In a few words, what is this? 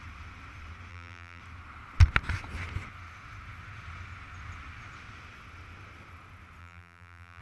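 wind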